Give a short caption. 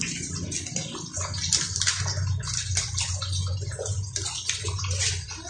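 Two cats eating from a plastic bag: the thin plastic crinkles irregularly as they push their heads into it and chew, over a steady low hum.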